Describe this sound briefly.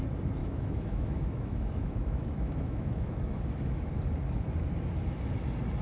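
Steady low engine and road rumble inside the cabin of a lowered BMW E36 being driven.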